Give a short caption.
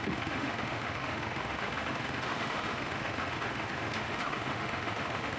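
Farm tractor's diesel engine running steadily at idle, driving the sprayer pump for the paint mix in the tank.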